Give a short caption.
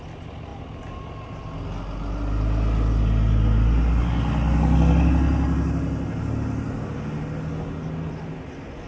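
Street traffic.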